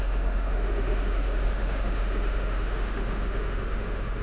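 Steady low rumble of vehicle engines running along a busy market street, under a constant haze of street noise.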